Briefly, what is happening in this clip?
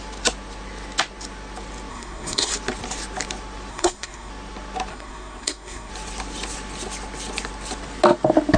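Scattered sharp clicks and knocks of a Bosch alternator being reassembled by hand: the plastic rear cover and metal housing knocking against each other and a screwdriver working the cover screws.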